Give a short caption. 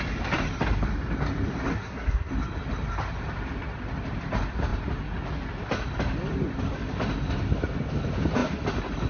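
Passenger train running along the track, heard from aboard: a steady rumble with wheels clattering and clicking over the rails.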